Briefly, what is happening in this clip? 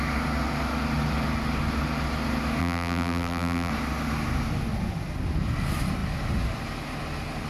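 Heavy diesel engine idling steadily.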